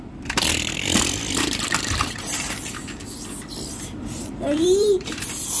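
Rustling and scraping as a plastic toy truck is handled and moved over a cloth bedspread, with scattered small clicks. Near the end come two short rising-and-falling vocal sounds from a child.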